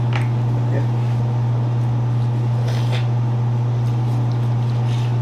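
Crab legs being eaten up close: short sucking, smacking and shell-cracking noises at scattered moments, over a steady low hum.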